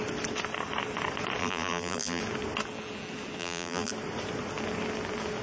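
A parrot right at the camera making a quick run of small clicks and taps, then three sharper clicks spaced about half a second to a second and a half apart, over a faint steady hum.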